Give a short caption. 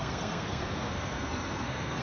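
Steady, even rush of ocean surf.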